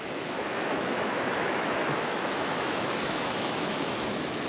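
Sea surf breaking on a sandy beach: a steady rushing wash of waves that swells a little in the first second.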